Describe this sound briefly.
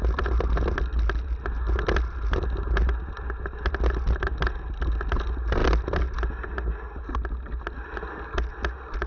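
Mountain bike clattering and rattling over a rocky trail, with irregular sharp knocks and jolts. Under it runs a heavy low rumble of wind and vibration on the action camera's microphone.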